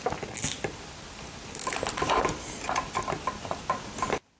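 Plastic parts of a 3D-printed receiver housing handled and pressed together as a plate is squeezed into place: scattered clicks and rustling, busiest about two seconds in, cutting off suddenly near the end.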